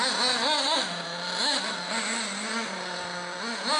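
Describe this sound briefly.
OFNA LX1 1/8-scale nitro buggy's Mach .28 nitro engine revving up and down again and again as it is driven, settling to a steady idle between bursts.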